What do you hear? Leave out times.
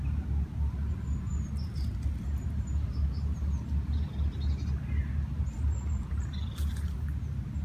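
A steady low rumble with small birds chirping faintly now and then.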